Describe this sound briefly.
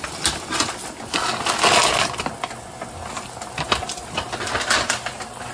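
Dry egg noodles rustling and clicking as they are pulled apart by hand and dropped into a pan of broth.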